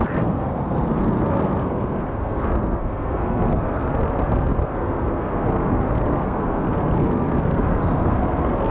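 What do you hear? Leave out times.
Loud, steady roar of a class IV+ whitewater rapid, heard from a kayak running through it, with spray and splashes close by.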